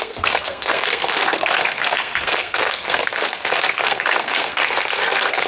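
A large crowd of children and adults clapping their hands together, a dense run of many overlapping claps.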